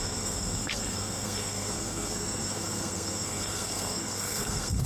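Crickets chirring steadily, with a couple of light clicks in the first second and a few dull knocks near the end.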